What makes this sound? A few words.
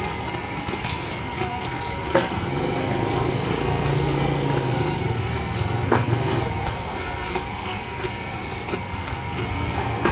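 vehicle engine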